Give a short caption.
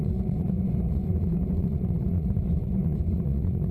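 Steady, loud rumble of wind buffeting the microphone of an action camera mounted low on a moving mountain bike, mixed with tyre noise on asphalt.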